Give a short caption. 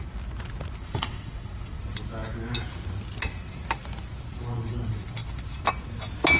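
Scattered metal clinks and knocks as the dust pipe support is fitted back onto a B2 edger floor sander.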